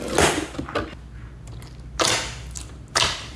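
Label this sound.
slime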